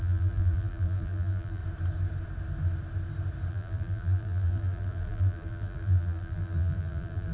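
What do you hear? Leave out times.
Flight-deck noise of an Airbus A330-200 rolling out on the runway after landing and turning off toward the taxiway.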